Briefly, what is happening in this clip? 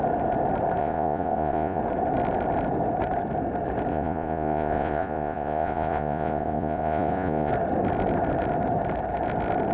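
Bicycle ridden over a dirt track: a steady rolling buzz from the tyres and drivetrain, peppered with many small clicks and rattles from bumps and loose stones.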